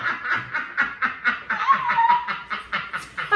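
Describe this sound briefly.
Three women laughing hard together, a quick run of rapid laughs with some high, gliding squeals.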